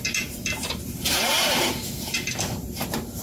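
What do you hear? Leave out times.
Pegboard panel being fitted into the slotted metal uprights of a gondola shelving unit: scattered light clicks and knocks.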